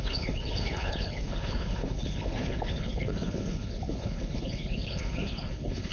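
Low wind rumble on the microphone, with faint, scattered bird chirps.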